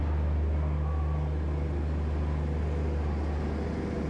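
Garib Rath Express coaches rolling slowly past a platform as the train departs, over a steady low hum.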